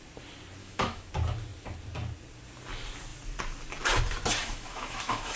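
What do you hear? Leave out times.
A 2015/16 Upper Deck Series 1 Hockey card box being unwrapped and opened by hand: its plastic wrapper torn off and the cardboard box and foil card packs handled. A few separate sharp snaps and taps.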